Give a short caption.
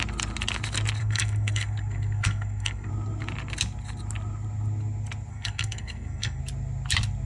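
Irregular small clicks and taps of fingers and a small tool handling the metal and plastic parts of a cassette deck's tape transport and motor circuit board, over a steady low hum.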